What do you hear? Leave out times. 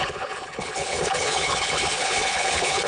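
Hand-cranked stainless-steel spiral potato cutter turning a raw potato on a skewer through its blade: a steady scraping and whirring as the potato is cut into a spiral.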